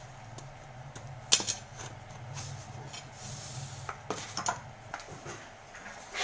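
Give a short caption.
Scattered plastic clicks and knocks as the parts of an HP 12A laser toner cartridge are pulled apart and set down.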